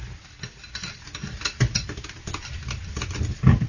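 Wire whisk clicking against a glass bowl as it beats vanilla into thick, freshly cooked pastry cream: a quick, uneven run of light ticks, with a few duller knocks.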